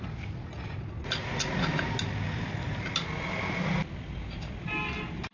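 Metal clinks of a spanner on the injection pump's fuel-line fittings, heard over a steady low rumble of traffic, with a short vehicle horn toot near the end.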